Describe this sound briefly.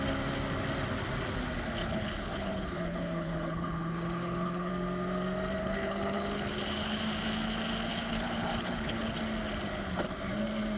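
Onboard sound of a Clubman race car's engine pulling hard through the gears.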